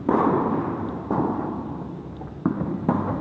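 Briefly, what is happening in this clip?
Tennis rally in an indoor hall: a string of sharp ball strikes off rackets and bounces on the court, about seven in all.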